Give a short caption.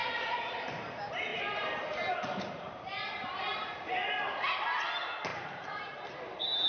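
Volleyball being played in a gymnasium: players and spectators shouting and cheering over the thumps of the ball.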